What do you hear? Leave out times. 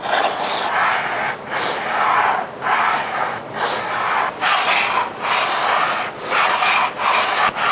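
Hand-held abrasive block rubbed back and forth along a steel kitchen knife blade during sharpening.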